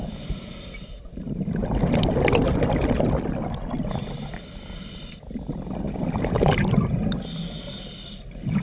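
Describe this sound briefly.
Scuba diver breathing through a regulator underwater.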